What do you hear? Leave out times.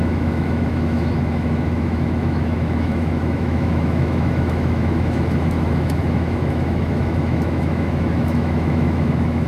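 Steady cabin noise inside a Boeing 737-900ER in flight: its CFM56-7B turbofan engines and the airflow make a loud, even low rumble with a few faint steady tones above it.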